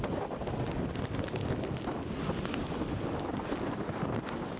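Strong hurricane wind battering the microphone with heavy rumbling and crackling, over storm surf breaking on the shore. It begins abruptly.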